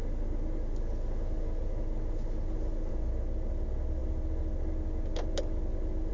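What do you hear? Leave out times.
DAF XF 106 truck's diesel engine idling steadily, heard from inside the cab.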